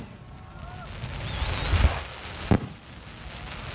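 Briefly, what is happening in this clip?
Fireworks display.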